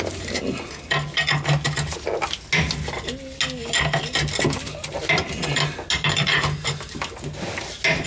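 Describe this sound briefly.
Irregular metallic clinks and scrapes of a combination wrench working the rusty mounting nut off an air brake chamber, tool clattering on the nut and steel bracket with each turn.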